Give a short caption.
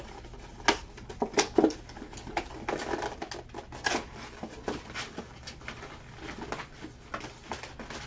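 Trading card box and packs being opened by hand: wrappers crinkling and tearing in irregular bursts, with small clicks and knocks from handling the cards.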